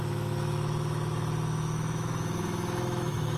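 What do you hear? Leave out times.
Twin-turbo stroker Hemi V8 of a Chrysler 300 SRT8 running on a chassis dyno.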